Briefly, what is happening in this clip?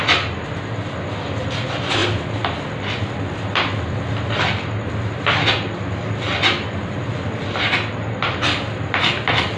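Kitchen knife knocking and scraping on a cutting board while vegetables are cut, in irregular strokes about a dozen times, over a low steady hum.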